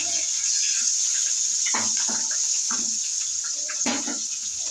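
Hot oil sizzling steadily in a kadai as crushed garlic, green chillies and curry leaves fry with mustard seeds in a tempering (tadka). A few short, fainter sounds come in around the middle.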